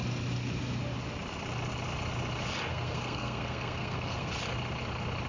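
A vehicle engine idling steadily, with a snow shovel scraping across snow-covered pavement twice, about two and a half and four and a half seconds in.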